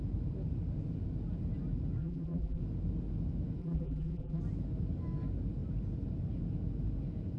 Airplane...about to lift off from Orlando.